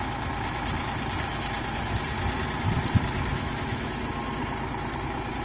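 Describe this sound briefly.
Sonalika DI 42 tractor's diesel engine running steadily while it powers a backhoe attachment digging soil.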